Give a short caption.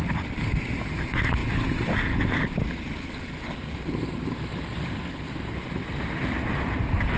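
A sit-down jet ski's engine on the move over choppy water.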